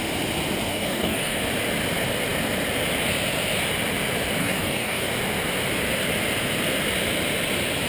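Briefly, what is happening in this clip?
Steady rush of creek water, an even hiss that holds unchanged.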